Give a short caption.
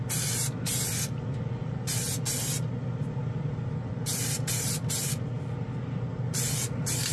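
KBS Diamond Clear gloss aerosol spray can being sprayed in about eight short hissing bursts, mostly in pairs, over the steady low hum of the spray booth's fan.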